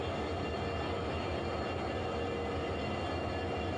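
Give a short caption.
Diesel locomotive running close by: a steady engine drone with several held tones.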